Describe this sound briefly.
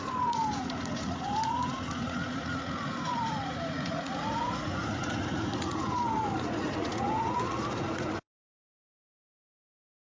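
Fire truck engine and water pump running steadily, with a siren wailing faintly in the background.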